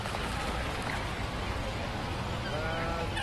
Human and bird families meet and call and response: ducks, swans, Moorhens, herons, men, women, children. Record with Shure VP 88 and Tascam DR-40. For World Listening Day 2020.
Hauts-de-France, France métropolitaine, France, 18 July 2020